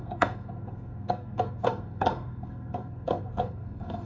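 Metal spoon clinking against a glass mixing bowl while stirring a stiff flour, oil and water dough: irregular sharp taps, about two a second, over a low steady hum.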